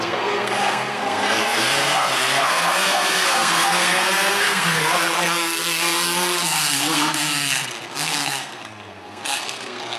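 Small hatchback race car's engine revving up and down as it takes a cone slalom, the pitch rising and falling with the throttle. It drops off sharply about eight seconds in.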